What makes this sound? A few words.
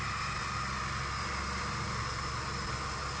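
tractor engine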